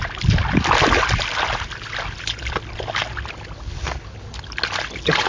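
Water splashing and sloshing in irregular bursts, with a few dull low thuds.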